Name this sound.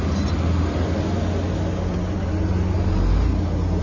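bulldozer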